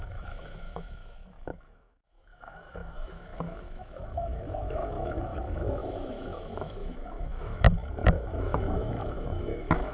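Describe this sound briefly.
Underwater sound through a camera housing: water rushing and bubbling around scuba divers, with repeated surges of regulator exhaust bubbles.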